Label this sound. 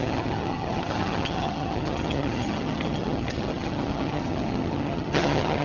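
explosion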